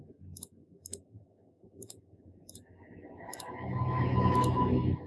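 Scattered sharp clicks, about eight over six seconds. A louder swell of rushing noise with a faint steady tone rises and fades between about three and a half and five seconds in.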